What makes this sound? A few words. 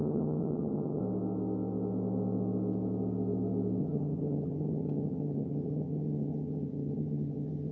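gong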